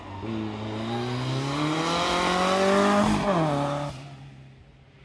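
A GT Turbo slalom car accelerating hard up the course towards the listener, its engine pitch rising steadily for about three seconds. About three seconds in it goes by close, the pitch drops sharply, and the sound fades away.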